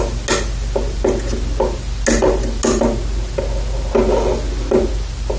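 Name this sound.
magnet toy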